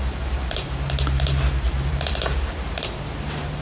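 Light clicks of typing on a computer keyboard, about ten in all and several in quick pairs, over a faint steady low hum.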